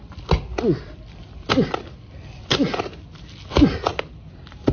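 Steel hoe blade (pacul) chopping into damp, stony red soil while digging a hole: five sharp strikes about a second apart, each followed by a brief falling sound.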